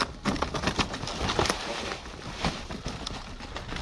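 Tyres rolling fast over a rough, stony downhill track, with many irregular knocks and rattles.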